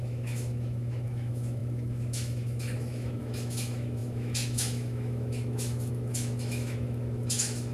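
Panasonic top-load washing machine running in the wash stage of its quick cycle: a steady low hum, with irregular small splashes and trickles of water in the filled tub.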